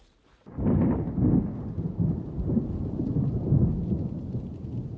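Thunder rumbling: a loud, low rumble breaks in suddenly about a second in and keeps rolling unevenly.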